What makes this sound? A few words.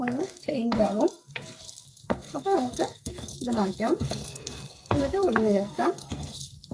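roasting dal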